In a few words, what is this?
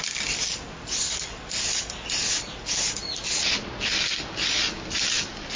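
spray paint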